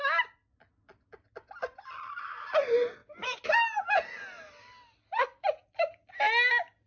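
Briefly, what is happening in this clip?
A person laughing in repeated high-pitched bursts.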